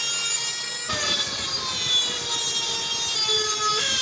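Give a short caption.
High-speed rotary tool with a small abrasive cut-off disc grinding grooves into the rusty steel of a kukri blade. Its whine dips in pitch as the disc bears on the metal and recovers.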